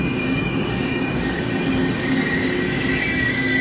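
Push-pull Tze-Chiang express coaches rolling past on the rails: a steady rumble of wheels with a high whine held throughout.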